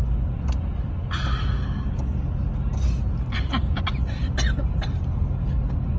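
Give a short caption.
Steady low road and engine rumble heard inside a moving car's cabin.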